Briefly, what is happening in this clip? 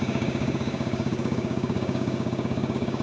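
A small engine running steadily at a low, even speed, with a fast regular chugging pulse.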